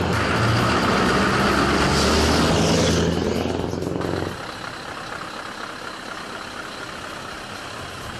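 Scania R620 truck's V8 diesel engine running loud and steady as the truck pulls away, with a hiss that falls in pitch about two and a half seconds in. The engine sound cuts off abruptly about four and a half seconds in, leaving a quieter steady hiss.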